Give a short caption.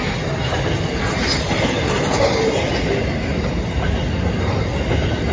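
SCT intermodal freight train's container flat wagons rolling past: a steady rumble and clatter of wheels on the rails, with short wheel squeals now and then.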